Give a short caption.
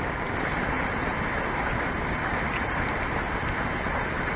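Steady rushing noise of a violent storm, with a few faint ticks.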